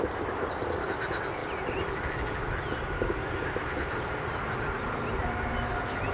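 Steady distant jet aircraft noise: an even rumble and hiss with a faint thin whine.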